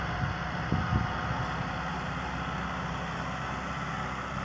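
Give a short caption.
Kubota M6040SU tractor's four-cylinder diesel engine running steadily while pulling a disc plough through dry ground.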